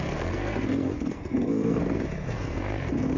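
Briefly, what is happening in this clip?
Dirt bike engines revving up and down over and over.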